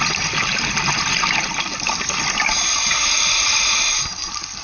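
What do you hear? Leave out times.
A scuba diver breathing through a regulator underwater, two breaths in turn. Each breath has a short, high hiss on the inhale and a longer rush of exhaled bubbles.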